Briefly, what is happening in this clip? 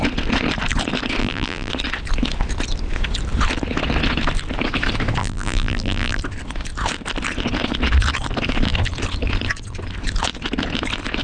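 Close-miked crunching and chewing of pani puri: crisp, hollow fried puris filled with green pani, bitten and chewed one after another with dense crackling throughout.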